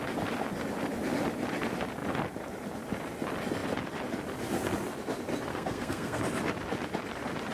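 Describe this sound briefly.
Steam-hauled passenger train running along the line, heard from an open carriage window: steady rumble of the coaches' wheels on the rails with small rattling clicks, and wind buffeting the microphone.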